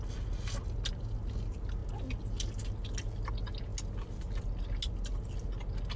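Close-up biting and chewing of crispy Cajun fried mini corn on the cob, irregular crunching clicks over a steady low hum.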